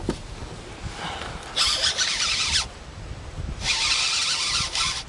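Fishing reel cranked in stop-and-go spurts while retrieving a lure: two whirs of about a second each, with a pause between them.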